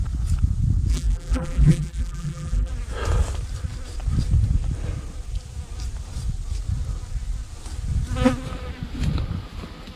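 A fly buzzing in short passes, a few times, over a steady low rumble that is the loudest sound throughout.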